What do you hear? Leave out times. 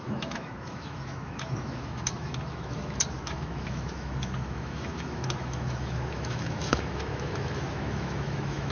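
A motor vehicle's engine runs with a low, steady hum that grows gradually louder.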